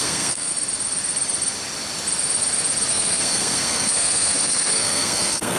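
Night jungle insects chirping: high, rapid pulse trains repeating about every second over a steady hiss, cutting off suddenly near the end.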